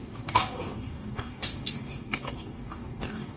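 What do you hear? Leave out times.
Close-up eating sounds.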